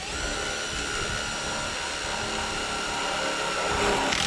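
Cordless drill driving a number 10 self-tapping hex-head screw through a metal angle bracket into a solar panel's frame: a steady motor whine for about four and a half seconds, then three short bursts of the drill near the end.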